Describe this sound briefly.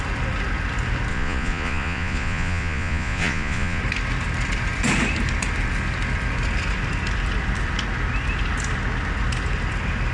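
Flames of a burning apartment crackling.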